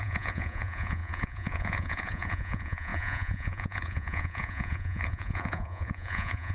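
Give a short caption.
Mountain bike ridden over a rough dirt trail, heard from a seat-post-mounted camera: a steady rumble of tyre and riding noise with wind on the microphone.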